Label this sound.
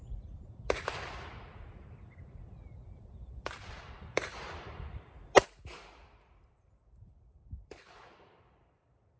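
pistol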